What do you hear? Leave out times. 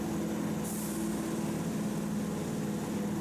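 Keihan electric train running at a station platform.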